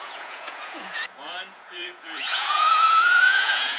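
Electric motor and drivetrain of a Traxxas Rustler RC truck whining at full throttle, the high whine climbing slowly in pitch as the truck accelerates across the pavement.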